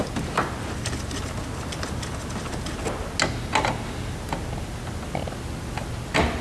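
Scattered light clicks and taps from hooking up an A/C refrigerant recovery machine, the loudest near the end.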